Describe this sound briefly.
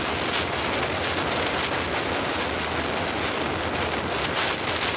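Loud wind buffeting on the microphone of a phone at the open window of a moving car. Under it is the steady rumble of the car's tyres on a cobblestone road.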